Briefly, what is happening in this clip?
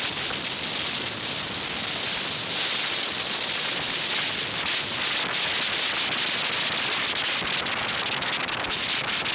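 Loud, steady wind rushing over the microphone of a moving vehicle, with road and vehicle noise underneath.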